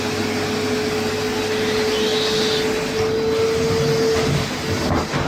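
Carpet extraction machine's vacuum suction rushing steadily through the cleaning wand as it is worked over carpet, with a steady hum under the noise. A couple of short knocks near the end.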